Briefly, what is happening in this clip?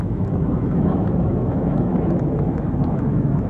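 Red Arrows' BAE Hawk jets flying over the airfield: a steady, broad jet rumble with a few faint clicks above it.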